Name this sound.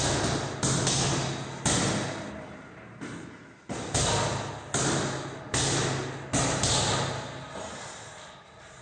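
punching bag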